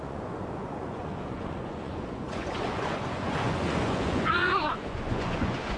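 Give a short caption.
Shallow ocean surf washing and foaming in the shore break, with wind on the microphone.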